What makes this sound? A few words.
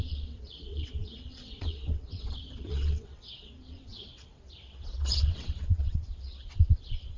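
bird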